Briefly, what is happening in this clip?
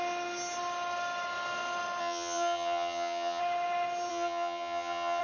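High-speed spindle of an ATC CNC wood router (9 kW HSD type) running, a steady high whine of several tones over a rushing hiss.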